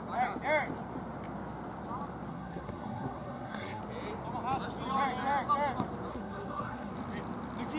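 Soccer players calling out in short shouts, at the start and again around five to six seconds in, over a steady outdoor background hum.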